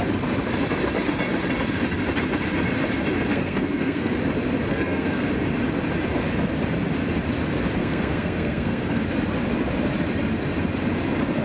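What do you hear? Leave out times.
Freight train cars rolling past over a grade crossing: a steady rumble of wheels on the rails. A crossing bell rings faintly above it.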